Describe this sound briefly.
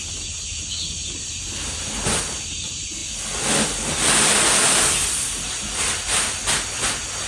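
Dry rice husks pouring out of sacks onto a concrete floor: several long hissing rushes. Under them runs a steady high chirring of insects.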